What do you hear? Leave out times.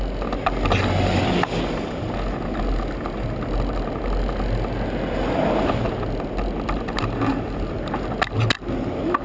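Bicycle rolling over rough pavement, heard from a camera riding on the bike: a steady rumble of tyres on the surface.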